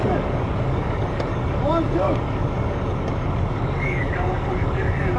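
A sharp bang at the very start, then a steady low rumble with faint voices over it.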